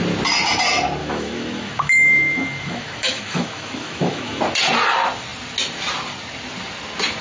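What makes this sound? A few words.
wok stirring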